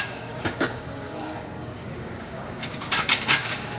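Short, sharp clinks of dishes and cutlery in a few small clusters, over a steady low murmur of a dining room.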